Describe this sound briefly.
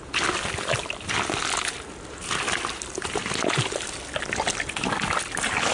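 Hands digging and squelching through wet mud, with bare feet shifting in it: irregular wet squishes, slaps and crackles.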